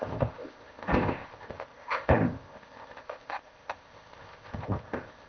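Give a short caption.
Irregular knocks, thumps and clicks of someone moving through a sailing yacht's wood-panelled cabin: footfalls on the wooden cabin sole and cabin doors bumping and latching, with several heavier thumps spread through.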